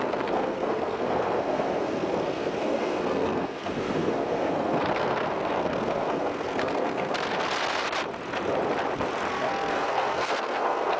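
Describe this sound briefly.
Motorbike riding along a road: a steady, loud rush of wind and road noise with the bike's engine running, easing off briefly a couple of times.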